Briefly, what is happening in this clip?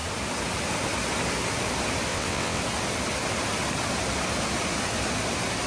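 Shizuku waterfall pouring steadily into its pool: an even rush of falling water that dips slightly in level a few times.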